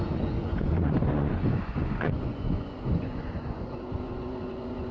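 Sport motorcycle engine running steadily under way, with wind noise on the microphone. About two seconds in there is a brief click, and the engine note then sits a little lower and holds steady.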